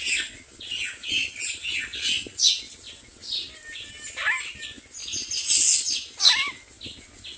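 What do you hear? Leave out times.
Common myna nestlings begging: a run of short, high, rasping chirps, one after another.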